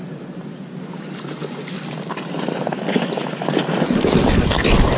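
Footsteps crunching on a gravel riverbank, starting about halfway in and growing louder, with a low rumble of wind or handling on the microphone near the end.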